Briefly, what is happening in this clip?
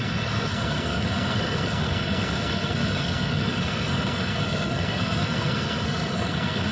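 Gas brazing torch burning steadily while it heats a copper refrigeration pipe joint at the filter drier to red heat.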